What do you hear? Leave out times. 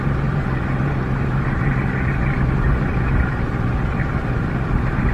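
Boat motor running steadily with a low, even hum.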